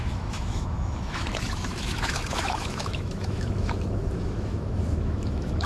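Steady rushing of river water with wind on the microphone, broken by scattered light clicks and knocks.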